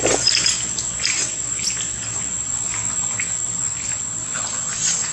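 Steady, high-pitched drone of insects, with a few short, sharp sounds in the first second and a half.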